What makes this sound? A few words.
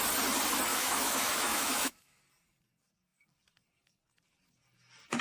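hiss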